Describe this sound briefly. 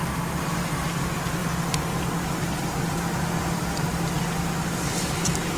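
Steady low engine rumble with an even pulse, heard from inside a car.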